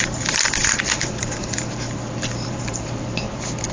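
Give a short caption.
A 3x3 Rubik's cube being turned by hand.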